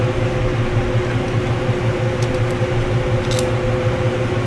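Steady mechanical hum of a running machine, with a couple of faint light ticks about halfway through.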